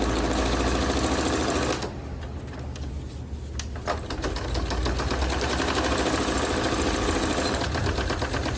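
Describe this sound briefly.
Electric domestic sewing machine stitching a seam through fabric and batting in a fast, even run of needle strokes.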